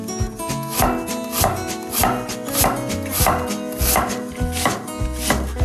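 Kitchen knife chopping on a cutting board in slow, even strokes, a little under two a second.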